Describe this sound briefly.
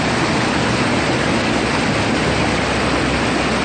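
Steady rushing of a rocky mountain stream tumbling over boulders in small white-water cascades.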